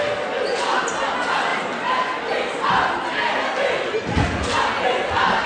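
Ambient sound of a high school basketball game in a gymnasium: crowd chatter and voices echoing in the hall, with one loud thud of a basketball bouncing on the hardwood floor about four seconds in.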